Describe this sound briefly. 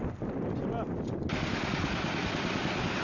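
Gunfire in a firefight.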